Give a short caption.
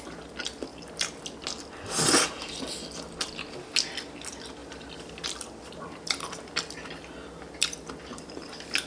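Close-miked eating sounds: two people biting and chewing spicy stir-fried chicken, with many small clicks of chopsticks and spoons against bowls and the metal pan, and a few louder bites or scrapes, over a faint steady hum.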